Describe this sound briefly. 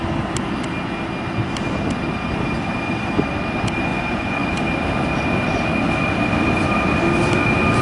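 Fertagus series 3500 double-deck electric multiple unit pulling out and accelerating past: its traction motors' whine rises steadily in pitch, and the wheel-on-rail rumble grows louder as the carriages go by.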